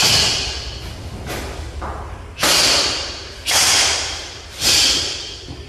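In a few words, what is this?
breathing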